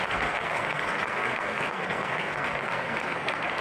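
Audience applauding: dense, steady clapping from a large crowd, easing slightly toward the end.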